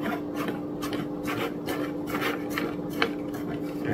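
Small screwdriver turning a screw into a plastic RC transmitter's battery cover: faint, scratchy clicks repeating about three times a second.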